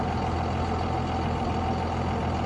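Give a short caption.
The 5.9-litre Cummins inline-six turbo diesel of a 2000 Dodge Ram 2500 pickup idling steadily.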